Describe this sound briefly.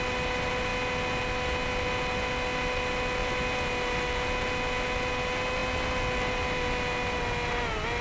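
Brushless electric motor and pusher propeller of a Sky Shadow S800 flying wing whining steadily over a rush of air noise on the onboard camera.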